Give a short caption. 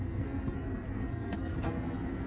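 Amtrak passenger cars rolling slowly past on steel wheels, with a steady low rumble and many sharp clicks and clanks from the wheels and trucks over the rail joints.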